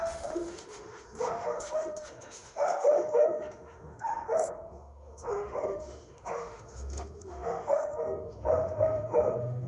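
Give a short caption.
Dogs panting and barking.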